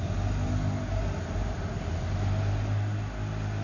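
Small ride boat's motor running with a steady low hum.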